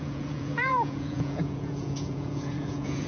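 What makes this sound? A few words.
cat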